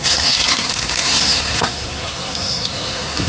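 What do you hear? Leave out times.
Knife chopping raw chicken on a wooden cutting board: sharp knocks at uneven intervals. A small bird chirps over them throughout.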